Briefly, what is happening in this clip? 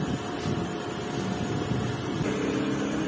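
Steady hum of a running workshop machine motor.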